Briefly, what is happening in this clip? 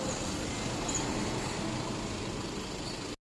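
Rusi Mojo 200cc motorcycle engine idling steadily.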